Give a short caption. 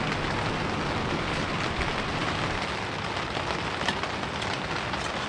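Steady, heavy rain falling on a tent, with a few sharp ticks scattered through it.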